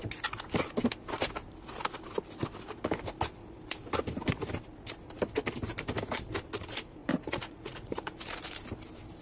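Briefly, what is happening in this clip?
Small items being handled, sorted and set down on a desk: irregular clicks, taps, clinks and knocks of plastic and metal objects, with some rustling.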